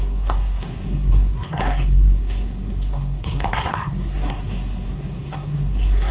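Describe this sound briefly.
A person chewing and smacking while eating, with scattered short clicks and taps.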